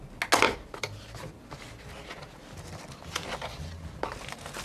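A small unsealed cardboard box being opened by hand: a sharp cardboard scrape about half a second in as a tucked flap is pulled free, then lighter taps and rustles as the flaps are folded back.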